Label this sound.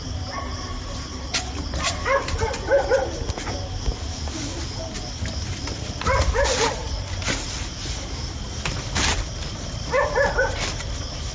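dog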